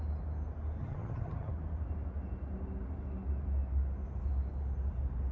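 Forest walk ambience: a low, uneven rumble with a few faint, short high bird chirps.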